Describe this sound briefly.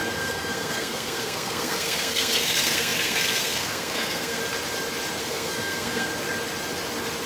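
Touchless automatic car wash machine (LeisuWash) working on a foamed car.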